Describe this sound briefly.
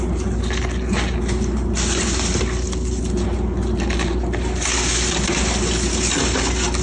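Light rustling and crinkling of leaves, flower petals and paper being handled and pressed into place by hand.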